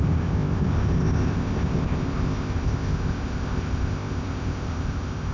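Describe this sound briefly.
Honda Grom's small single-cylinder engine running steadily as the motorcycle rides along, under heavy wind rumble on the helmet-mounted microphone.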